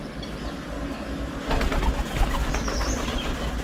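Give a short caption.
Birds at a feeding table.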